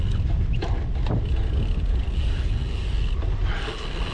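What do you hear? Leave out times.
Cyclocross bike ridden over bumpy grass: chain and drivetrain rattling and clicking irregularly over the bumps, over a steady low rumble of wind and tyres.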